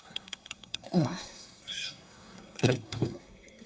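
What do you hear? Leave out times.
A small bass is reeled in splashing at the surface and lifted from the water.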